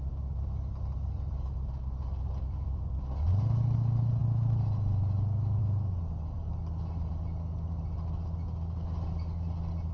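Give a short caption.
A race car's engine running under load, heard from inside the cabin as it laps the track, a steady low drone.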